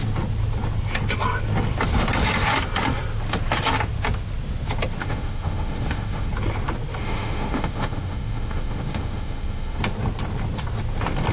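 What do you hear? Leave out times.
Hands working wire into a metal breaker panel: scattered clicks, light rattles and rustling of wire against the sheet-metal box and breakers, with a few sharp knocks.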